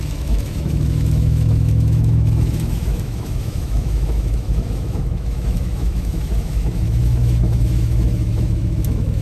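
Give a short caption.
Brabus Mercedes G-Class twin-turbo V8 running under way, heard from inside the cabin as a low, steady drone.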